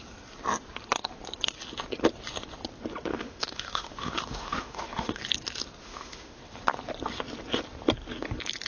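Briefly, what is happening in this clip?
Close-miked bites and chewing of Christmas sweets: a string of sharp crunches from biting through crisp candy coating and cookie, with softer chewing between them.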